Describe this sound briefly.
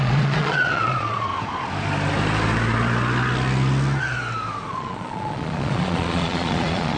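Cummins 4BT turbo-diesel in a JAC 1063 truck pulling through the gears, its Holset HX30W turbo, grooved ('pente' work) to make it sing, whistling over the engine.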